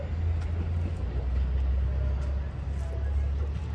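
Low, steady rumble of the Asoboy! diesel train's engines as it pulls away down the line, easing off slightly toward the end. Just at the start, the last strokes of a level-crossing bell stop.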